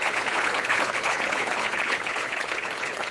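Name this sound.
applause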